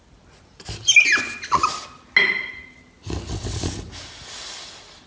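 French bulldog whining: three short high cries that fall in pitch, one after another, then a longer, rough, noisy grumble.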